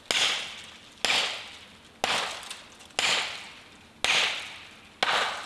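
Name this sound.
axe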